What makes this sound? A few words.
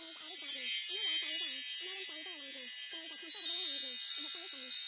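wind chimes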